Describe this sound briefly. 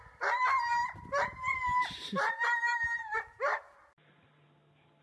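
A dog vocalizing.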